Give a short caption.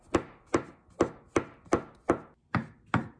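Chef's knife slicing mushrooms on a wooden cutting board.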